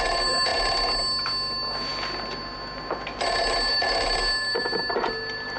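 Wall telephone ringing twice, each ring lasting about a second and a half and the two about three and a half seconds apart. A sharp click near the end as the handset is lifted.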